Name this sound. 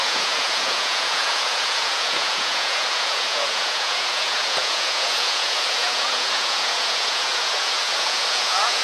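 players shouting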